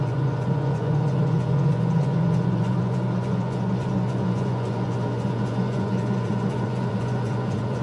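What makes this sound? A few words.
lap wheel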